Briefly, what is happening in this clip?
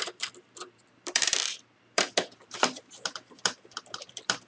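Small ratchet screwdriver clicking in quick, uneven runs as it backs out the screws beside a laptop's VGA port.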